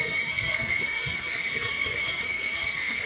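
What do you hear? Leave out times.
Muddy floodwater of a swollen hill river rushing over a low weir, a steady turbulent rush with irregular low rumbling. A steady high-pitched whine runs over it.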